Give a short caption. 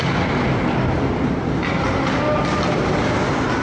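Ice hockey play in an arena: skate blades scraping the ice and sticks clacking on the puck, several sharp strikes that echo in the rink over a steady crowd-and-rink din.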